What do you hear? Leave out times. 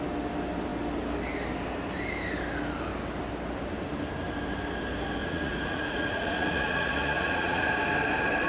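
Taipei Metro C371 electric train starting off and pulling out of the station: a steady running hum.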